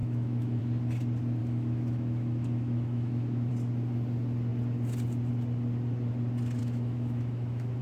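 Steady low background hum, with a few faint soft clicks as a knife trims and halves strawberries held in the hand.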